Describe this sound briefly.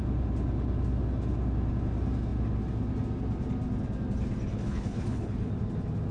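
Running sound of a Hino KC-HU2PMCE city bus, heard from inside the cabin.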